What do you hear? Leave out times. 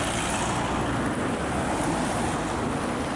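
Race support cars driving past close by one after another, a steady mix of engine hum and tyre noise on the road.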